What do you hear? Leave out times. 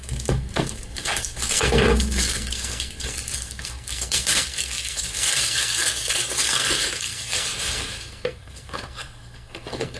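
Plastic trading-card pack wrapper being crinkled and crumpled by hand.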